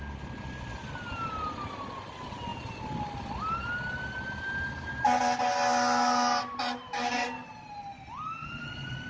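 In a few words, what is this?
fire engine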